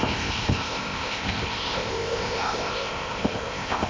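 Diesel engine of an amphibious excavator with a Volvo EC210 upperstructure running steadily while the boom works. A faint, slightly wavering whine rides over the low hum, with a few light knocks.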